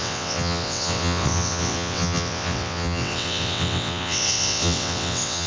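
A basketball being dribbled on a court floor, repeated thumps about two a second, with short high squeaks of sneakers on the court over them.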